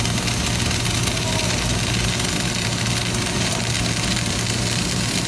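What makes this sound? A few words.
welding arc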